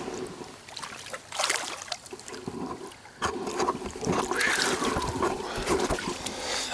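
Water splashing and sloshing against the side of a kayak, mixed with irregular knocks and rustles of handling.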